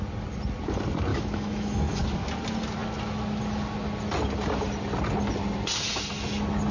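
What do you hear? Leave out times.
Mercedes Econic refuse truck running at the kerb with its Faun Variopress compaction body working, giving a steady hum with knocks and clanks as the press draws in and crushes a mattress.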